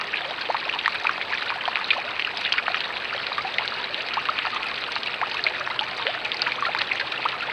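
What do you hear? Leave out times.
Small garden-pond waterfall and fountain running, water splashing and trickling steadily into the pond.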